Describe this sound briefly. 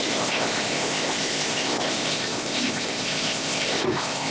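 Tap water pouring in a steady stream onto a whole fish and a plastic cutting board, hissing and splashing, with a few knocks from the fish being handled.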